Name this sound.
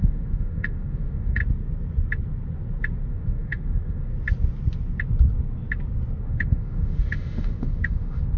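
turn signal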